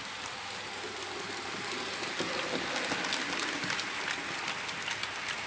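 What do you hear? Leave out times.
Model goods train rolling along the track: a Hornby Jouef 141 TA steam locomotive model hauling freight wagons, running with a steady rolling rattle and many small clicks from the wheels on the rail joints.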